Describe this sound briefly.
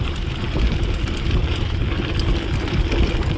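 Wind buffeting the microphone of a mountain bike ridden fast on a dirt singletrack, a steady low rumble with the bike's small rattles and knocks over the rough trail.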